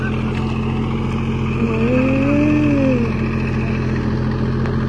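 Deutz-Fahr Agrolux 50 4WD tractor's diesel engine running steadily under load as it works through deep, waterlogged mud. A short call rises and falls in pitch about two seconds in.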